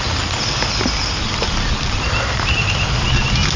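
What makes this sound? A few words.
woodland ambience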